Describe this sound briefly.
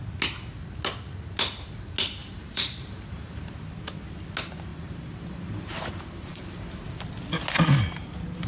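Machete chopping through the meat and bone of a singed dog carcass.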